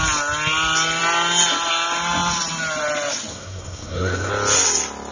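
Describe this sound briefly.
Two-stroke backpack brush cutter running under load as it cuts thick grass. The engine pitch rises and dips with the load, broken by frequent brief loud bursts of noise.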